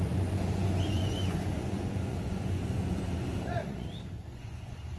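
International MV garbage truck's diesel engine running steadily behind its rear-loader packer body, a low hum that eases off briefly about four seconds in. Two short high chirps sound over it, one about a second in and one near four seconds.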